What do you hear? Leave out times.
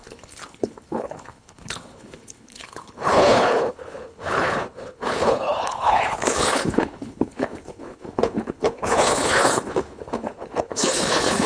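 A person eating instant ramyun noodles close to the microphone.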